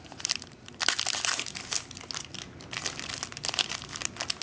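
Foil wrapper of a football trading-card pack being torn open and crinkled in the hands: a dense run of sharp crackles and rustles, loudest about a second in.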